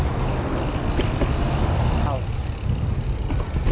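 Wind buffeting the microphone of a camera riding along on a moving bicycle, a steady low rumble with road noise under it.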